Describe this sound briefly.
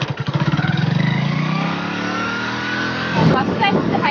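Single-cylinder Hero Splendor motorcycle engine on the move. It comes in suddenly and rises in pitch as the bike pulls away.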